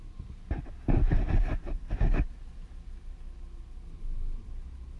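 Scania hooklift truck's diesel engine idling, heard from inside the cab. About a second in, a loud burst of clattering knocks lasts about a second and a half.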